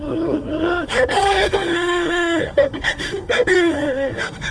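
A young woman sobbing and wailing, several long drawn-out crying wails with short breaths between them.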